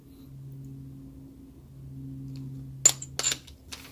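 A low steady hum, then two or three sharp metallic clinks with a brief high ring about three seconds in, as a small steel cutting bit is set down on the workbench.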